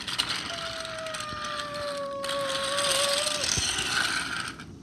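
Toy R160 subway train running along plastic track: a steady whine that slowly falls and wavers in pitch over a rattling hiss, with the whine stopping about two-thirds of the way in.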